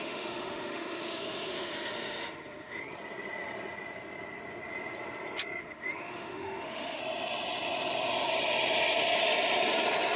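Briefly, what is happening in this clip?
Henglong radio-controlled T-72 model tank driving, a steady mechanical running noise from its drive.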